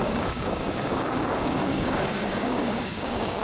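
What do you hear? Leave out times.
Motorcycle being ridden along a street: the engine runs under a steady rumble of wind on the microphone.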